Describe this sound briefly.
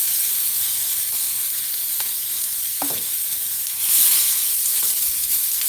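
Yogurt-marinated boneless chicken sizzling in hot oil on an iron tawa. The sizzle starts suddenly and flares up several times as more pieces are laid on, with a few light clicks of steel tongs against the pan.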